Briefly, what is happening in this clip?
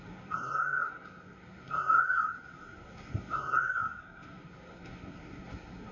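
Peacock calling.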